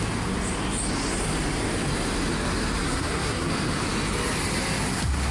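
City street traffic noise: a steady wash of passing vehicles, with a low rumble about four and a half seconds in.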